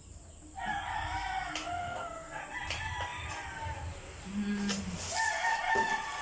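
Rooster crowing, several long calls from about half a second in, with a few light knocks and clicks.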